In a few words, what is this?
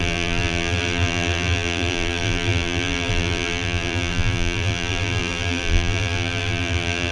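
motorcycle engine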